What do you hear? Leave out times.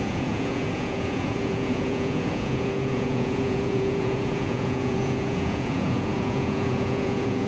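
Waste textile recycling line running: a dense, steady machinery noise with a constant pitched hum and no change in pace.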